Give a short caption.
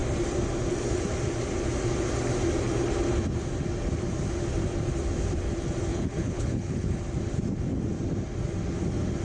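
Wind buffeting the microphone in gusts, over a steady low drone.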